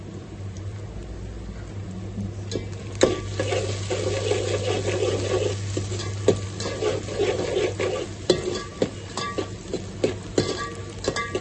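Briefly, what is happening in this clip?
Sliced onions with cumin seeds and bay leaves frying in an aluminium pot.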